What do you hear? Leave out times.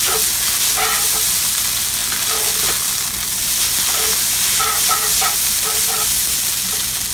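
Rice vermicelli noodles sizzling in oil in a nonstick pan while being stirred and tossed with chopsticks.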